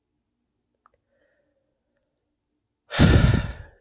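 A man's heavy sigh, a loud breathy exhale close to the microphone, coming about three seconds in and lasting under a second after a near-silent pause.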